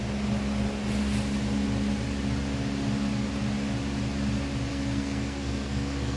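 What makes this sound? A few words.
machine hum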